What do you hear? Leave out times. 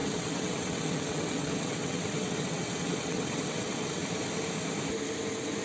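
A band sawmill runs steadily as its blade rips lengthwise through a mahogany log, a continuous loud machine noise with a steady hum.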